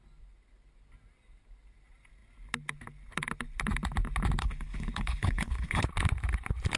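Wind buffeting a body-worn GoPro's microphone as the wearer picks up speed across pavement, rising sharply about two and a half seconds in, then a rapid run of hard knocks and scrapes as he crashes and the camera tumbles.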